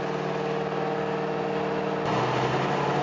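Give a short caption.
Cadillac CTS-V's supercharged 6.2 L LSA V8, fitted with aftermarket headers, running hard on a chassis dynamometer.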